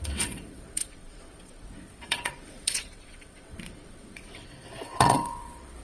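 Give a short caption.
Light metal clinks and taps as the nut, washer and spacer are worked off an outboard motor's propeller shaft and the stainless steel propeller is handled, about six in all.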